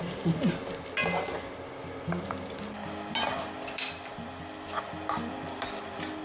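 Wooden spatula stirring and tossing fried rice in a hot frying pan, with a light sizzle and sharp knocks of the spatula against the pan about once a second.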